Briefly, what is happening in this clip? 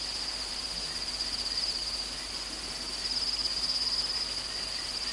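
A night insect chorus of crickets giving a steady, high trill.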